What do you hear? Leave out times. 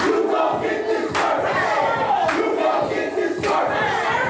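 A group of voices shouting and chanting together over a heavy beat.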